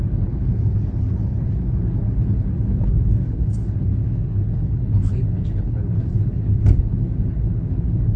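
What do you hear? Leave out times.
A car driving, with a steady low rumble of engine and road noise and a few faint clicks.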